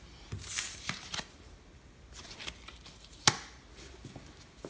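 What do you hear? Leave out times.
Playing cards being dealt one at a time onto a countertop: short papery swishes as cards slide out and across the surface, with a few sharp clicks as they are set down, irregularly spaced.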